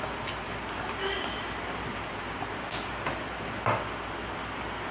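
A few short, sharp clicks and taps from handling the opened plastic LED torch and its reflector head, the loudest about three seconds in, over a low steady hiss.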